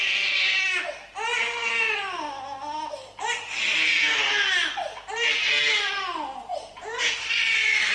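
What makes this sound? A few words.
baby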